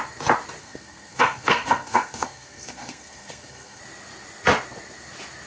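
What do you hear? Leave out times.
A knife chopping on a cutting board.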